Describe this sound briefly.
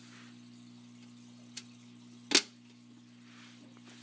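Clear plastic aquarium breeding box being handled.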